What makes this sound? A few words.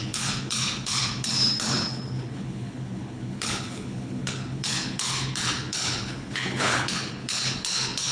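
hammer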